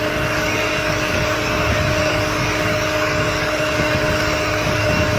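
Electric hand mixer running at a steady speed, a constant motor hum and whine, its twin beaters whipping a cream-and-sugar chocolate mixture in a glass bowl to double its volume.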